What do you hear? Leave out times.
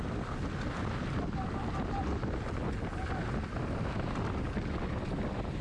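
Steady wind rush on the microphone during a fast mountain-bike descent, over the rumble of tyres rolling on loose gravel and dirt.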